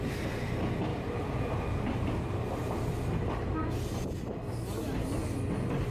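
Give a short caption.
Gakunan Railway electric train running, heard from inside the passenger car: a steady rumble of wheels and running gear on the track.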